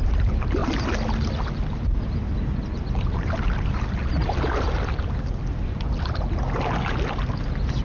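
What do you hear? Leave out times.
Kayak paddle strokes through floodwater.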